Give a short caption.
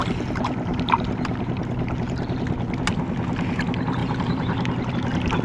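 Small engine running steadily with an even, unchanging hum, with a few faint clicks and knocks over it.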